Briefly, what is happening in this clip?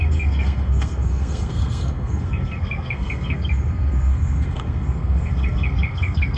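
A songbird singing three short phrases, each a quick run of six or seven down-slurred notes, over a steady low outdoor rumble.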